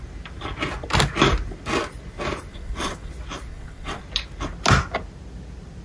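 Crunchy chocolate chip cookie being broken and eaten: faint crisp crunches about twice a second, with one sharper, louder crack about five seconds in.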